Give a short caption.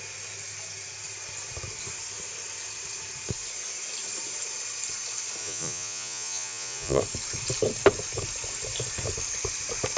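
Water running into a bathtub: a steady rushing hiss that slowly grows louder.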